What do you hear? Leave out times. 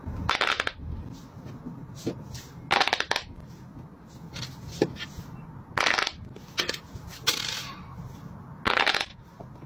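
Fingers popping the bubbles of silicone pop-it fidget toys: scattered, irregular pops.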